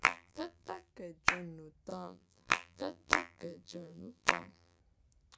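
Konnakol, the spoken drum syllables of Carnatic rhythm, recited in a quick even pulse, with sharp hand claps marking the beats of the five-beat khanda chapu tala cycle. It stops about three-quarters of the way through, leaving faint room tone.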